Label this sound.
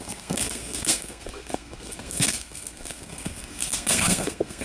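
package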